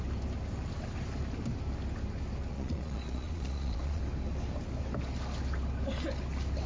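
Dive boat engine idling with a steady low rumble, with a few short knocks as a scuba diver climbs the boarding ladder aboard with a tank on his back.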